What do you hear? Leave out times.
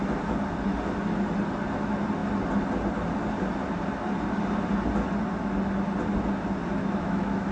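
Rhaetian Railway electric train running on the metre-gauge Bernina line, heard from the cab.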